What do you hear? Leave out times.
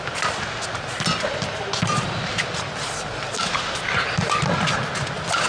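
Badminton racket strikes on a shuttlecock during a fast singles rally.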